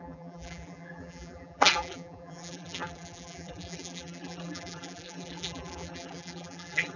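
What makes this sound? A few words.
water tap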